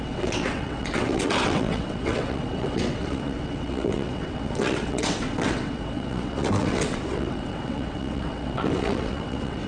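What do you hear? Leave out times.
Scissors cutting through packing tape on a cardboard box, with the scrape of the blade along the seams and the cardboard flaps being pulled and knocked. The sound comes as irregular sharp clicks and knocks.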